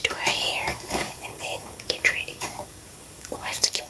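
A woman whispering to the camera, breathy speech with no voiced tone.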